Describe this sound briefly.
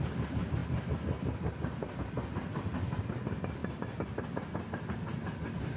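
Freight train rolling past close by, its wagon wheels clattering rapidly and steadily over the rail joints.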